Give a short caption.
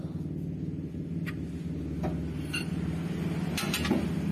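A steady low mechanical hum, like a running engine, under a few sharp metallic clicks and clinks of a socket wrench being worked on an L300 diesel's crankshaft pulley bolt.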